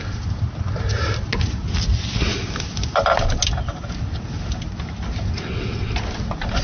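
Light clicks and rustling from a gloved hand handling a new position sensor on a 6.7 ISB Cummins diesel engine, with a small cluster of sharper clicks a little past two and a half seconds in.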